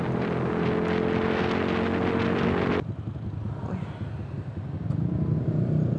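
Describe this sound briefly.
A Yamaha R15 V3's 155 cc single-cylinder engine running at cruising speed, with wind rushing over the microphone.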